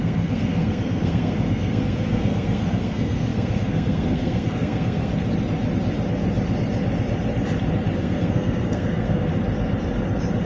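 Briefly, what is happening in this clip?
Steady running noise of a bus, heard from inside the passenger cabin as it drives: a constant low hum.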